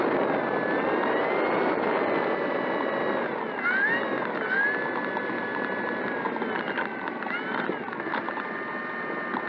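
Electric brushless motor and propeller of an E-flite Air Tractor RC plane, close to the microphone, spinning up and running with a whine whose pitch rises, dips and rises again about three and a half seconds in as the throttle is worked, then holds steady. A few sharp ticks come around seven and a half and eight and a half seconds in.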